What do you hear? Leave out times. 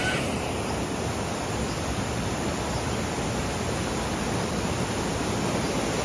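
Okere Falls on the Kaituna River: white water rushing over the falls and rapids, a steady loud wash of water noise. It shifts slightly in tone and level a few times.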